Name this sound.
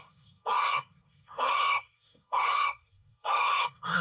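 goose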